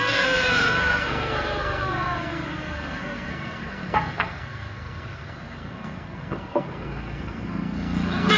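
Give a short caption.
Electric hand planer running and cutting wood, its motor whine dipping and recovering in pitch with each push along the board.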